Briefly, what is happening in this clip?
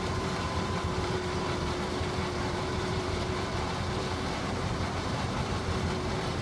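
Fendt Vario tractor running under steady heavy load while driving a front-mounted Trejon Optimal 2650HD snow blower through very heavy snow. A steady machine whine that wavers slightly in pitch sits over a constant rushing noise of the snow being thrown.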